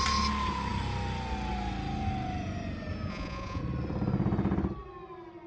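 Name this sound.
hub motor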